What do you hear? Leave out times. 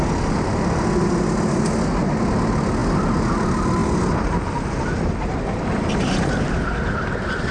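Go-kart engine running, its whine slowly rising and falling as the kart speeds up and slows, over a constant loud rush of noise.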